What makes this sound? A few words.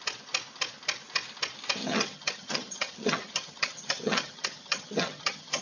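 stationary engine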